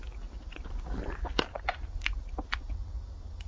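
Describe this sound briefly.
Close-miked eating: wet chewing with many sharp, crisp clicks and crunches.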